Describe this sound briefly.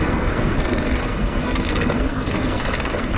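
Scott Genius mountain bike ridden fast on dirt singletrack: wind buffeting the bike-mounted camera's microphone over tyre noise and the rattle of the bike on rough ground.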